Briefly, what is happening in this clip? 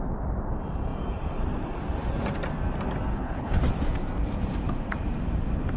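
Steady low outdoor background rumble.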